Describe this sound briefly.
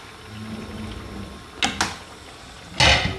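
Kitchen handling sounds over a faint frying hiss from pork liver in butter: a few sharp clicks of a metal fork against a bowl and pan.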